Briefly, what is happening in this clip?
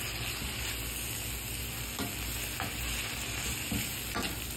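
Chopped shallots and tomatoes frying in hot oil in a pan with a steady sizzle, while a metal spatula stirs them, clicking and scraping against the pan many times.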